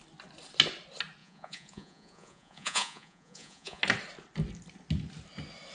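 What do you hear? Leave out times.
Close-up wet eating sounds: sucking and chewing meat off a chicken bone, with irregular lip smacks and slurps.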